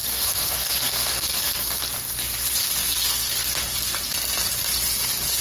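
Sesame-crusted ahi tuna steaks sizzling steadily in hot vegetable oil in a stainless steel skillet, searing at medium-high heat. A few sharp clicks of metal tongs on the pan as the steaks are turned.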